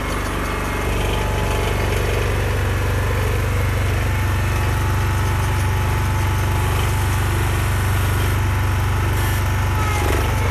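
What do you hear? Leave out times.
John Deere 140 garden tractor's single-cylinder engine running steadily while the tractor plows snow with its front blade.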